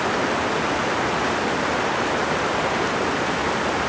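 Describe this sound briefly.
Steady rush of flowing river water, an even unbroken roar that holds at one level throughout.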